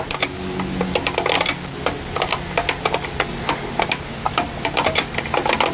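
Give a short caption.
Typing on an IBM 5251 beam-spring keyboard: quick runs of clicky keystrokes in bursts, with short pauses between them.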